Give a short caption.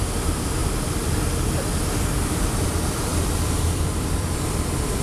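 Steady cabin drone of a Boeing 757-200 airliner on approach, its jet engine and rushing airflow heard from a seat over the wing, with a strong low rumble.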